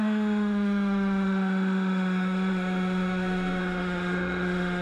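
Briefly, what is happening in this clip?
Motorcycle engine heard from an onboard camera while riding.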